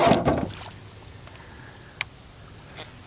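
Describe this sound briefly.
Handling noise on a plastic fishing kayak.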